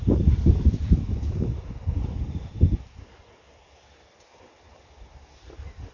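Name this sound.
wind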